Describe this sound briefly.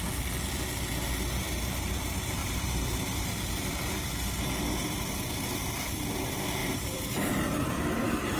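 Brazing torch flame hissing steadily on a copper joint of a new liquid-line filter drier, over a steady mechanical hum.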